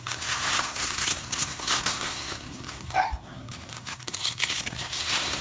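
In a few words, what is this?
gift wrap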